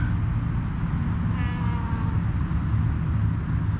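A white-and-tabby cat meowing twice, a falling meow about one and a half seconds in and another starting near the end, over a steady low background rumble.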